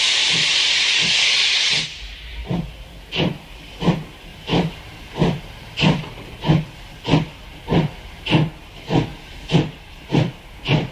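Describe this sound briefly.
German freight steam locomotive working away under load: a loud steady hiss of steam from the open cylinder drain cocks over its exhaust beats.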